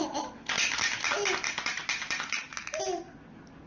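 Laughing and babbling voices, children's among them, in loud bursts with a quick run of sharp clicks through the middle. About three seconds in it drops to a faint hiss.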